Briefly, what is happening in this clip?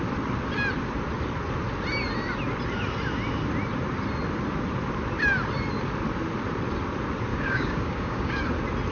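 A flock of gulls calling over and over in short, high cries, overlapping one another, during a feeding frenzy, over a steady background rush.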